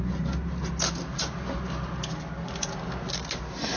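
A decor transfer being rubbed onto glass and its backing sheet peeled by hand: a few sharp little clicks and crinkles, four of them standing out, over a low steady hum.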